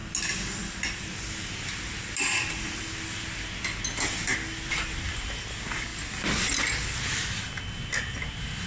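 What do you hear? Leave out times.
Hex key clinking and scraping against a motorcycle platform footpeg and its mount while the peg is bolted on.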